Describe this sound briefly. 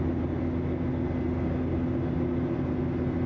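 Jet airliner cabin noise in flight.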